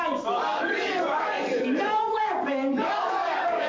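A congregation reciting scripture aloud in unison, many raised voices speaking together with overlapping words and no clear pauses.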